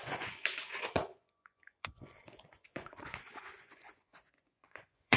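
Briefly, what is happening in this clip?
Cardboard laptop box, its cardboard inserts and plastic wrapping being opened and handled.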